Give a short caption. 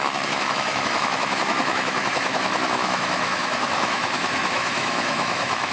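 Bell 47G helicopter running on the ground with its main rotor turning: a loud, steady engine-and-rotor noise with a fast, even beat.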